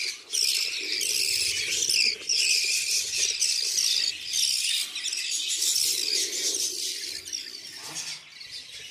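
Budgerigar chicks in an opened nest box giving a fast, unbroken run of high, squealing begging calls, several a second, easing off over the last couple of seconds.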